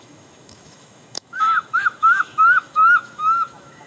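A bird calling a run of six whistled notes, each rising then falling, about three a second, just after a single sharp click.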